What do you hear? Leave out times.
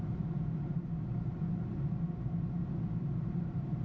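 Steady low rumble of flight-deck noise aboard a Boeing 787 Dreamliner on approach, with faint steady tones above it.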